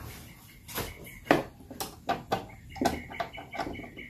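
Scattered sharp clicks and knocks of a hand tool and plastic and metal parts being worked in a car's engine bay, about half a dozen separate taps.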